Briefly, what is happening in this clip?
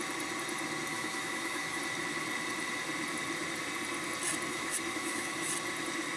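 Eldorado M75-1061 gun drilling machine running a cycle: the spindle turns at speed while the servo feeds, making a steady mechanical hum with a high whine. The machine is running dry, with no coolant or oil pump.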